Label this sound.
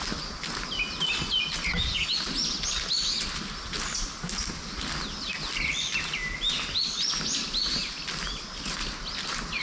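birds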